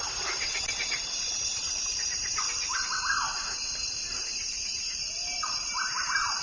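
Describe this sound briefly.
Tropical forest ambience: a steady high-pitched drone, like insects.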